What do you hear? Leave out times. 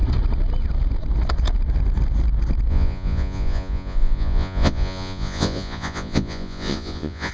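A vehicle driving along a gravel road: a steady low rumble of engine and tyres on gravel, with a few sharp knocks from stones and bumps.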